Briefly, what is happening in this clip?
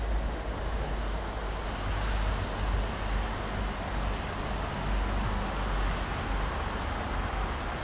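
Steady city road traffic on the riverside road: a continuous rumble and hiss of passing cars.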